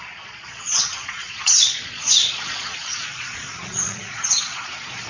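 Short, high-pitched animal chirps: about five brief calls spaced unevenly. The two loudest come in the middle, and two fainter ones come near the end.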